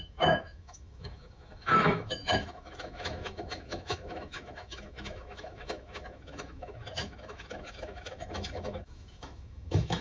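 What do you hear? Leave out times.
Wire balloon whisk beating an egg-yolk and cornstarch batter in a glass bowl: a fast, steady patter of wires ticking and scraping against the glass, with a few louder bursts of rapid clinking.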